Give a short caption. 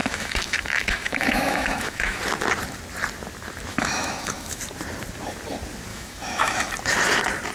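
Pressure flaking on a flint core with a short, padded pressure flaker: a few sharp clicks of stone on stone and scraping at the core's edge, mixed with the rustle of the leather hand pad.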